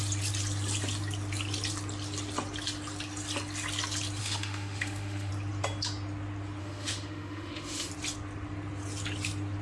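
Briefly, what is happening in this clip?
Hands rubbing and swishing basmati rice grains in water in a glass bowl.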